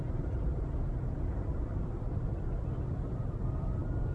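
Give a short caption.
Steady low outdoor rumble with no clear source.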